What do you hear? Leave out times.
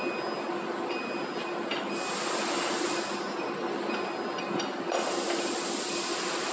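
A steady machine hum and hiss of running factory equipment, with changing rustles of plastic film as a metal shaft is worked into the core of a PE film roll.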